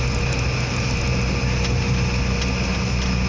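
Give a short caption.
Airliner engine and cabin noise heard inside the cabin as the plane slows on the runway after landing.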